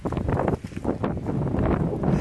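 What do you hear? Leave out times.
Wind buffeting the microphone: a loud, gusty rumble with irregular crackles.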